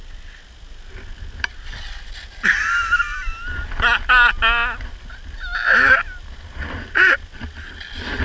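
Skiing downhill with a low rumble of wind and skis running on snow. A person's voice calls out in short wordless cries several times, the loudest about three and a half seconds in with a wavering pitch.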